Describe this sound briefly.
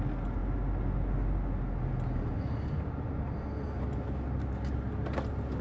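Car engine running at a crawl, heard from inside the cabin, with a deep low rumble swelling up several times.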